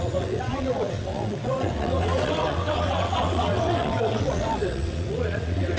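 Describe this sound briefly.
Electric 1/10-scale RC GT cars racing on an indoor carpet track: faint motor whines sweeping up and down as they accelerate and brake, over a steady background of people talking.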